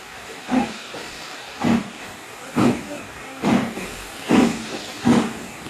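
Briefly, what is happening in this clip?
LMS Hughes Crab 2-6-0 two-cylinder steam locomotive starting away under a steady hiss of steam.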